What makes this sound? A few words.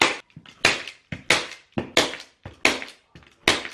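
staple gun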